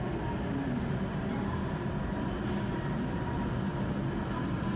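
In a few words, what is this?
train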